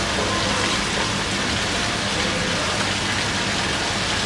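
Steady hiss of falling or running water, even and unbroken, with no clear cleaver strikes standing out.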